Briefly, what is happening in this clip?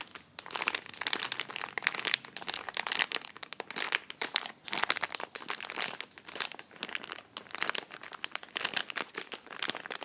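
Packaging crinkled and scrunched by hand.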